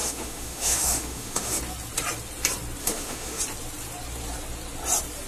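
Steel spoon stirring grated carrot halwa cooking in ghee in a non-stick kadai, scraping across the pan with a stroke every half second or so.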